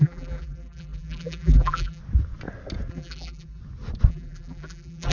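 Handling at a bass boat's livewell hatch: scattered clicks and a few dull knocks of the latch and lid on the deck. A short, loud, noisy burst comes near the end.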